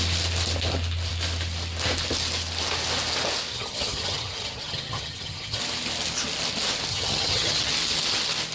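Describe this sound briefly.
Plastic courier bag and packaging rustling and crinkling as it is opened and a cardboard box is pulled out, with scattered knocks and taps of the box and packaging on a desk.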